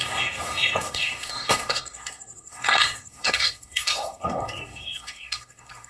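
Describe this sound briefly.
Fingers mixing and scooping rice on steel plates, giving scattered light clicks and scrapes.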